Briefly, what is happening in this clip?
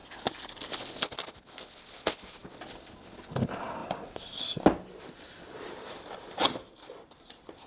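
Thin plastic shrink wrap being peeled and torn off a cardboard box, crinkling, with scattered sharp clicks and snaps of handling.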